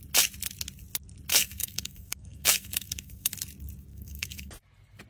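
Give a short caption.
Slime squeezed, poked and stretched by hand: quick sticky clicks and pops.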